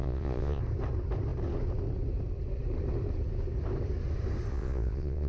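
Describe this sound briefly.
Riding noise from a moving bike: heavy wind buffeting on the microphone makes a loud, steady low rumble, with frequent small rattles and knocks from the road surface.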